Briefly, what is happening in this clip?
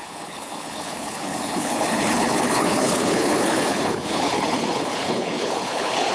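EH500 electric locomotive hauling a container freight train past at speed.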